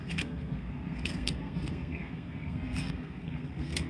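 A handful of faint, sharp clicks from a small kitchen knife cutting a tomato held in the hand, with the pieces dropping onto a plastic plate.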